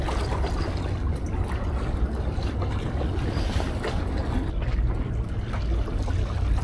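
Steady low rumble of wind buffeting the microphone, over a faint wash of sea water.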